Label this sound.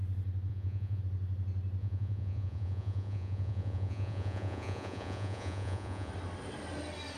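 freight train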